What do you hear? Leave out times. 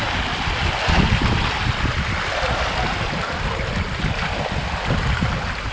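Wind gusting on the microphone over small lake waves lapping on the shore.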